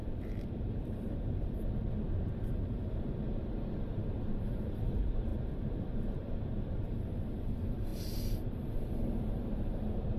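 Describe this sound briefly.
Steady drone of a car driving at speed, heard from inside the cabin: low tyre rumble and engine noise.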